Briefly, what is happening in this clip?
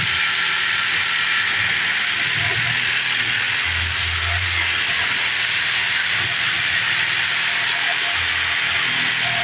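Corded jigsaw running steadily as its blade cuts through a countertop board.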